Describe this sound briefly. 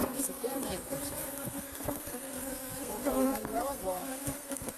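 Honeybees buzzing in a steady, wavering hum around an opened hive, the massed flight of a defensive colony stirred up during inspection.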